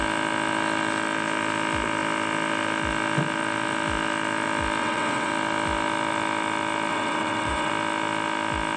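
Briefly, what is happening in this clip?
Small electric vacuum pump running steadily, pulling a vacuum on a filter flask during vacuum filtration. A steady hum made of many held tones.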